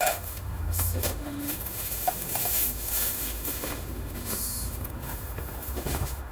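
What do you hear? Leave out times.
Plastic wrapping crinkling and rustling as rice cooker parts are unpacked from a cardboard box, with the clinks and knocks of the metal inner pot being handled.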